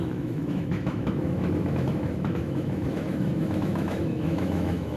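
Motorcycle engines of a large group ride passing by, a loud steady rumble with several engines running at once.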